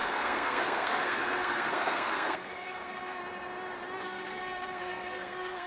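Rushing water of a small rocky forest stream, which drops away abruptly about two and a half seconds in, leaving a steady high-pitched insect drone.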